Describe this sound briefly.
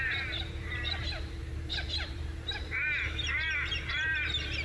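Crows cawing: a long series of drawn-out caws, each rising and falling in pitch, coming in quick groups, over a steady low background rumble.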